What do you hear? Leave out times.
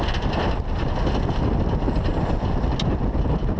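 Pickup truck driving on a gravel road: a steady rumble of tyres and wind noise.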